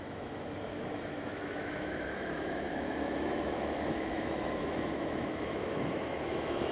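Motorcycle engine running while riding, mixed with wind rush; the engine note rises slowly and the sound grows a little louder as the bike picks up speed.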